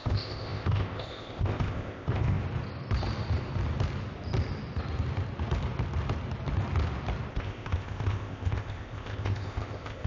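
Several basketballs being dribbled at once by a group of players on a hardwood gym floor: a dense, continuous run of overlapping bounces.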